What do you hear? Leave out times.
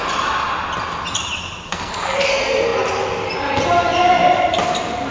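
Badminton doubles rallies in a large indoor hall: sharp racket strikes on the shuttlecock at irregular intervals, with people's voices throughout, echoing in the hall.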